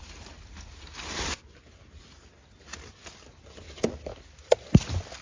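Leaves rustling as a hand pushes through dense vine foliage, cutting off abruptly. After a silent gap come a few scattered clicks and knocks, the loudest a sharp knock about four and a half seconds in.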